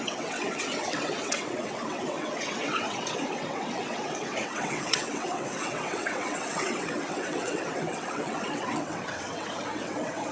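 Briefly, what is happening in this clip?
River water rushing steadily, with a few sharp clicks over it.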